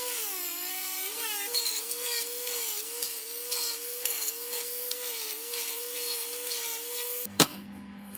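Angle grinder with a brush wheel stripping rust from a steel plate: a steady motor whine that sags and recovers in pitch as the wheel is pressed into the metal, over a scratchy hiss. About seven and a half seconds in it cuts off with a click, leaving a faint steady hum.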